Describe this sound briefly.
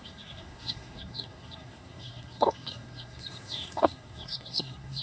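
Appenzeller Spitzhauben hen clucking low while her chicks peep, high and busy.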